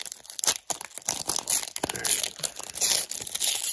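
Foil wrapper of a Panini Prizm baseball card pack crinkling and being torn open by hand: a dense run of crackles and rips.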